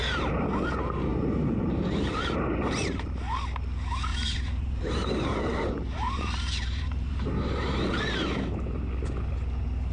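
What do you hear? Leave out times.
An engine or motor running steadily with a low hum, with irregular high-pitched sounds rising and falling in pitch over it.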